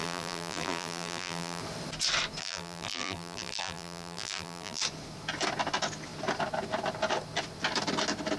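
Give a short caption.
Plastic casing of a Sony CFS-W600 double-cassette boombox being handled, giving irregular sharp clicks and knocks.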